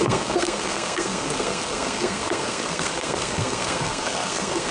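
Scattered light taps and clicks at irregular intervals, with a sharper knock about a quarter-second in: small movements in a quiet room, with no voices.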